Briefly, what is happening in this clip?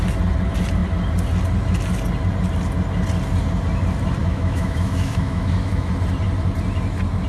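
Diesel locomotive of a Metro-North passenger train running past, a steady low engine drone with a few faint steady tones above it and scattered faint clicks.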